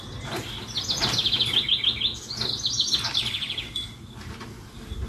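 A songbird singing two fast trilled phrases one after the other, each a rapid run of repeated high notes lasting about a second.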